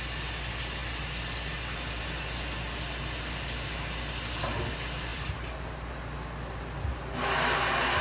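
Water running from a kitchen tap while dishes are washed in the sink: a steady rushing hiss that drops about five seconds in, then a louder gush near the end that stops suddenly.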